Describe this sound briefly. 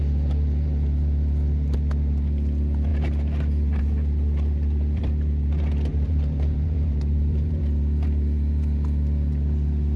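An engine running steadily at a constant speed, a loud, unchanging low drone. Several sharp knocks and scrapes sound over it.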